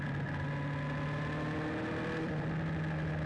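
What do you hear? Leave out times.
Suzuki Hayabusa inline-four motorcycle engine in a race car, running hard at high revs: its pitch climbs through each gear and drops at every upshift.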